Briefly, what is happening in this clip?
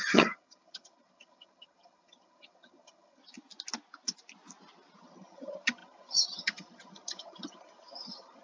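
Computer keyboard typing and clicking, faint and irregular, as figures are entered into a form.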